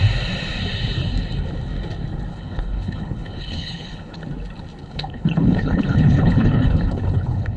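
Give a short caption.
Underwater sound of a scuba diver breathing through a regulator: spells of hissing inhalation alternate with low bubbling exhalations, over a steady wash of water against the camera housing.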